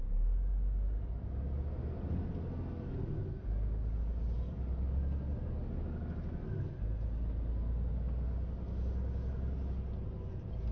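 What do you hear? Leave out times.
Scania R450 artic's 13-litre six-cylinder diesel engine and road noise while the truck is driven. It is a steady low rumble, with the engine note shifting up and down in pitch a few times.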